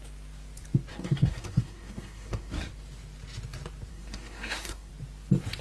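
Light clicks and knocks of a steel padlock and metal lock-picking tools being handled on a tabletop, with a louder knock about one and a half seconds in and another near the end, over a faint low hum.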